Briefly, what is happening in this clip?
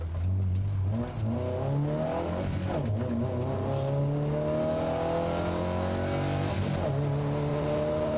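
MG F's four-cylinder engine heard from inside the cabin, pulling hard on a rally stage.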